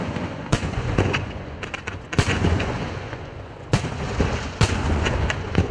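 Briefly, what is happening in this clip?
Aerial fireworks display: shells bursting in sharp, loud bangs, each trailing off in a rumbling echo.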